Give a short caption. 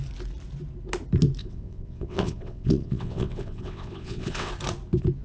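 Plastic shrink wrap crinkling and the cardboard of an Upper Deck Trilogy hockey card box being opened and handled, with scattered sharp clicks and rustles.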